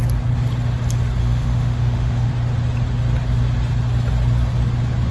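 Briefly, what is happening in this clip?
A steady low machine hum, as of a motor running without change.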